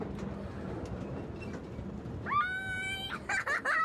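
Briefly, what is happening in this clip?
Tilt-A-Whirl ride car rumbling and rattling steadily as it spins around the platform.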